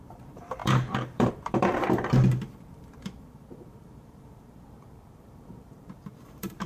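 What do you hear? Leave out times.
Keychron K4 keyboard's plastic case and circuit board handled and set down on a desk: a light click.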